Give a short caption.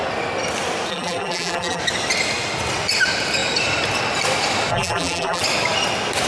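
Badminton rally: sharp cracks of rackets striking the shuttlecock.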